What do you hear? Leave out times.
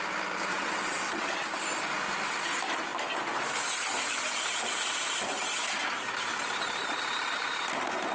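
Manual side-load garbage truck's engine idling steadily, with loose recyclables clattering as a bin is tipped into the side hopper.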